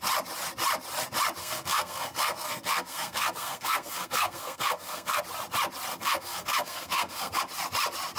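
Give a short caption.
Hand-sawing softwood with a restored back saw (tenon saw) with freshly re-cut teeth.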